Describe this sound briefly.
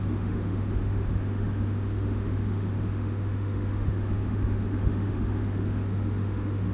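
Batter fritters deep-frying in hot oil in a steel kadai: a steady sizzle with a few faint ticks from the spoon against the pan. A constant low hum runs underneath.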